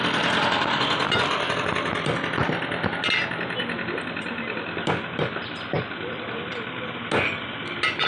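Hands skinning and pulling apart a quail on a wooden chopping block: irregular sharp knocks and taps, about a dozen, over a steady background hiss.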